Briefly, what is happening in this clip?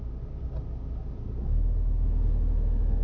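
Car engine running, heard inside the cabin as a steady low rumble.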